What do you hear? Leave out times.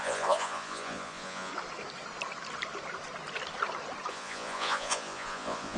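Someone wading through a shallow, flowing creek.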